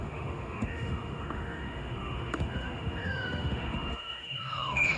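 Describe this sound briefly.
Dawn chorus of many birds singing and calling at once: whistled rising and falling notes.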